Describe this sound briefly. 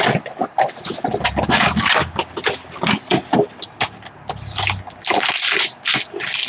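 Hands opening a sealed trading-card box and its foil card packs: a run of sharp clicks and crinkling rustles of cardboard and wrappers.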